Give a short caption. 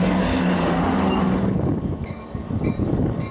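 A freight train of an EMD GP9 diesel locomotive and empty tank cars rolling past, with the rumble of wheels on rail.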